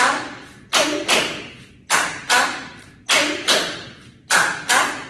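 Bare feet stamping a Kathak tatkar on a wooden floor, with no ankle bells. The stamps come in pairs, two quick strikes about half a second apart, with a pair about every second and a quarter, five pairs in all. Each stamp trails off briefly in the room.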